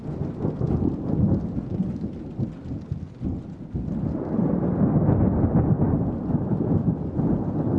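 Thunder rumbling in long, loud rolls during a thunderstorm, with rain underneath. The rumble eases off briefly about three and a half seconds in, then a second roll builds.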